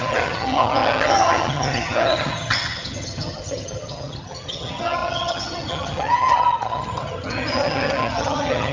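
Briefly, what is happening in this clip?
Basketball play on a hardwood gym court: a ball bouncing as it is dribbled.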